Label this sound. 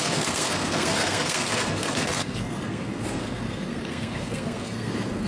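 pouring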